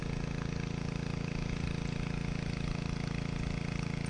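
A steady engine-like hum at an even idle, unchanging throughout.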